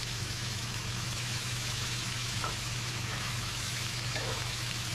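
Sliced karela (bitter melon) with onion and garlic sizzling steadily in a stainless skillet, with a metal spoon stirring and scraping through it about halfway in.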